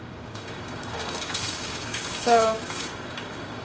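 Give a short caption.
A ceramic plate set down on a granite countertop.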